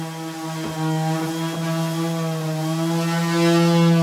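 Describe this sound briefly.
Cordless drill/screwdriver fitted with an 80-grit sanding disc running steadily against varnished wood, a loud motor whine whose pitch wavers slightly as the disc is pressed into the panel.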